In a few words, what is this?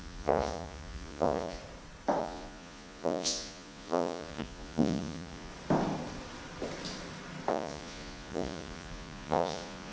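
footsteps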